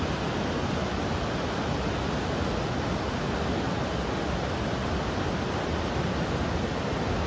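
River rapids rushing over rock ledges in a partly frozen winter river: a steady, even rush of water with no change in loudness.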